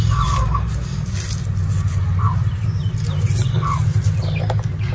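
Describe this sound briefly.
Broody white Aseel hens on a nest of eggs, clucking in quick repeated pulses.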